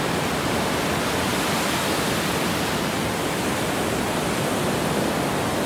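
Ocean surf washing up a sandy beach: a steady, even rushing with no separate wave crashes standing out.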